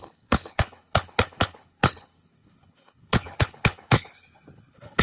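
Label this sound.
pistol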